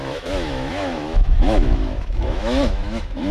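Enduro dirt-bike engine revving hard in quick bursts up and down as the rider climbs a steep, loose hill. It gets louder and deeper about one and a half seconds in.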